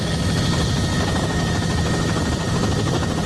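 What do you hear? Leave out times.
Helicopter rotor and engine heard from inside the cabin in flight: a loud, steady drone that doesn't change.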